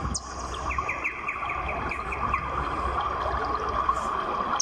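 Small birds chirping: a run of short falling chirps about a second in, and a quicker, higher run near the end, over a steady background hum.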